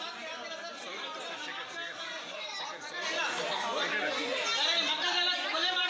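Many voices talking over one another in a room, growing louder about two and a half seconds in.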